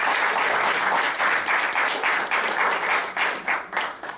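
Audience applauding: dense clapping that thins into a few scattered claps and dies away near the end.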